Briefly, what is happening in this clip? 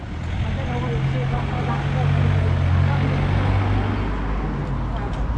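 A motor vehicle running in the street.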